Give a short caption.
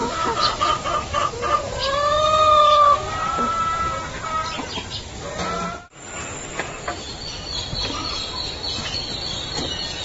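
Brown laying hens in their nest boxes clucking.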